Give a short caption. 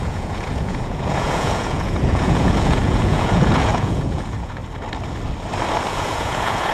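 Wind rushing over the camera microphone and skis scraping over packed snow during a downhill ski run, swelling and fading with the turns.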